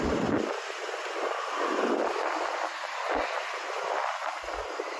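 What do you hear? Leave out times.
Road and wind noise of a moving city bus heard through its open side window, with the bus running at speed.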